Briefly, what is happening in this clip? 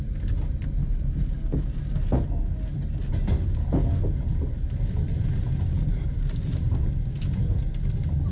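Passenger train running: a steady low rumble of the carriage with irregular clacks and knocks from the wheels and running gear on the track.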